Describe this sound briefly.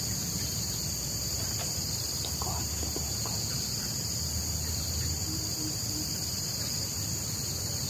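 A faint, steady, shrill chorus of insects droning on a few high pitches.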